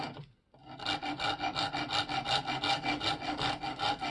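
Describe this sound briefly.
A hand file rasping back and forth along the rusty haft of an antique hammer axe.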